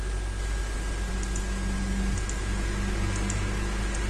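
A few faint computer mouse clicks at irregular intervals as checkboxes are unticked, over a low steady hum of room tone.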